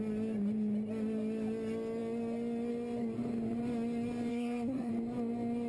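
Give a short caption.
Honda Civic Type-R rally car's four-cylinder engine heard from inside the cabin, held at high revs under load at near-steady pitch.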